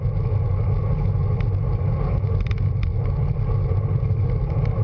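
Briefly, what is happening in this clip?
Steady low rumble of wind buffeting the microphone of a handlebar-mounted camera on a road bike riding at speed, mixed with tyre and road noise.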